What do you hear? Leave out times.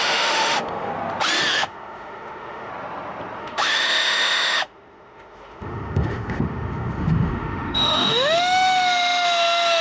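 Cordless drill boring holes through a kayak's plastic hull, run in several separate bursts.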